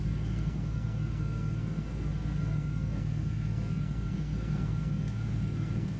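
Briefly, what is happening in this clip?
Steady low cabin hum inside a Boeing 777-200 taxiing in after landing, with a faint steady whine above it.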